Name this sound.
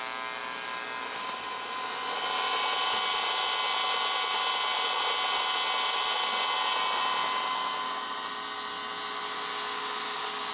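EMF reader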